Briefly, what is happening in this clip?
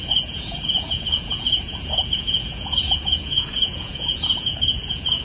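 Night chorus of crickets and other insects: a fast, evenly pulsed trill with steady high buzzing and scattered chirps over it.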